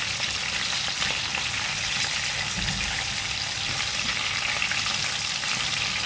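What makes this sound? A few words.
frying food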